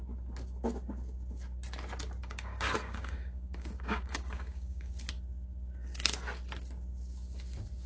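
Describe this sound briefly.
Sticky transfer tape being peeled off a vinyl decal on a plastic bucket: scattered crackles and taps.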